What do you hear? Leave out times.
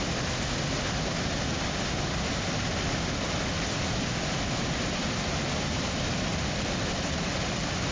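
Steady rush of river water running over rocks and rapids.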